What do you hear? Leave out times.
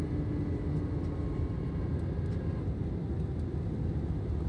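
Steady in-flight cabin noise of an Airbus A321-131: a deep, even rush of airflow and IAE V2500 turbofan engines.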